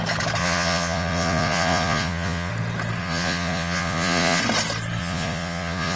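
Small Yanmar diesel tractor running steadily under load as it drags a steel soil-leveling implement through stony soil, with a fast rattling clatter over the engine note.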